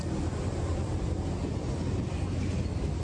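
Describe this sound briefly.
A motor vehicle driving: a steady low rumble of engine and road noise.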